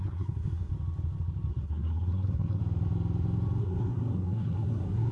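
Ducati Monster 620's air-cooled L-twin engine running at low revs while the bike rolls slowly, a little louder from about two seconds in.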